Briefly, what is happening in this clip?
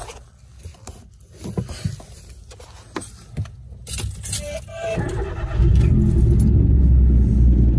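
Keys jangling and small clicks.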